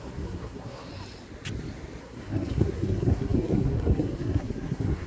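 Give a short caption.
Wind buffeting the phone's microphone.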